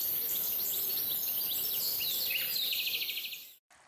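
Outdoor ambience of small birds chirping over a steady high hiss, with a fast trill near the end. The sound cuts off abruptly about four seconds in.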